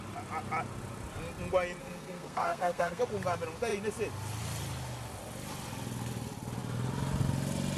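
Small motorcycle passing close by, its engine getting louder to a peak about seven and a half seconds in, then fading away.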